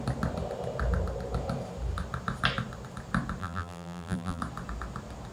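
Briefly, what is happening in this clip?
Coloured pencil scratching on paper in short, quick strokes as small circles and dots are drawn, giving faint runs of rapid ticks.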